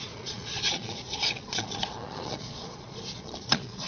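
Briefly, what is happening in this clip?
Corrugated rubber air intake hose rubbing and scraping as gloved hands work it onto the air filter box outlet.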